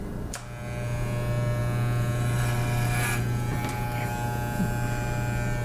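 Electric hair clippers switched on with a click about half a second in, then buzzing steadily as they cut hair.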